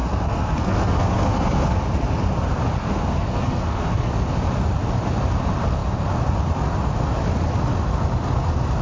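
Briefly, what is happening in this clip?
Steady road and engine noise heard inside a moving vehicle at motorway speed.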